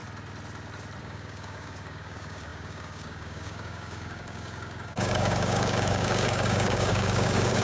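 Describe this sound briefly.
Small engine of a walk-behind rice binder running steadily as a low hum.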